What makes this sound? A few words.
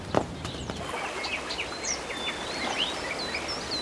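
birds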